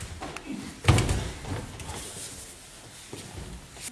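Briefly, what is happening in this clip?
Thuds of a body hitting gym mats during a self-defence throw.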